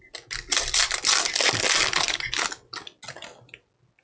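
Foil wrapper of a Bowman University Chrome basketball card pack being torn open and crinkled, a dense crackle lasting about two seconds, followed by a few faint ticks as the cards are handled.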